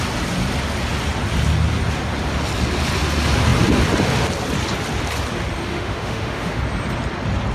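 City street traffic noise, a steady rumble of passing vehicles, with wind buffeting the microphone; a brief louder swell about three and a half seconds in.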